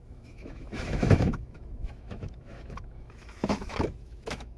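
Handling of a metal tool set and its tool-box drawers: a short scrape with a thud about a second in, then a few light clicks and knocks.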